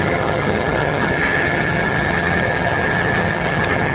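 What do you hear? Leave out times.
Radio-controlled model articulated truck driving on tarmac.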